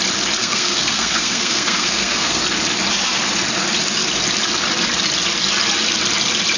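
Battered food deep-frying in the hot oil of a commercial chip-shop fryer: a steady hiss.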